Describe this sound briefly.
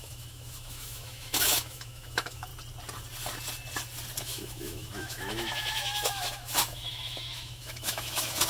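Goats bleating now and then, a few separate calls, over a scatter of sharp clicks and knocks and a steady low hum.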